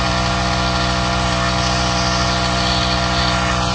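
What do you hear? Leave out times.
Komatsu G260 two-stroke brush-cutter engine, 34 mm bore, running steadily while it drives a 90 mm push pump through a gearbox.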